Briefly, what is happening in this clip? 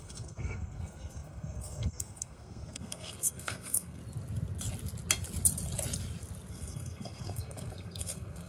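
Cooking sounds at a pot: grains scattered in and water poured over meat, with light clinks of utensils and a glass lid.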